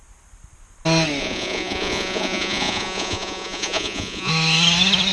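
A small motor comes in suddenly about a second in and runs at a steady pitch, then revs higher near the end.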